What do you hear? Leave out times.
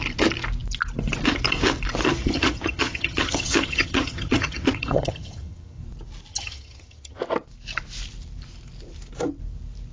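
Close-miked chewing of chewy rice cakes (tteokbokki) in creamy sauce: many quick, wet, sticky mouth clicks in long runs, broken by a couple of short slurps of sauce from a spoon.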